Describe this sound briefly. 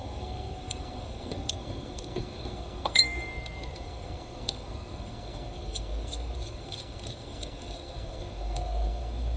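Scattered small clicks and taps of hand tools working on a smartphone's frame and display on a silicone repair mat.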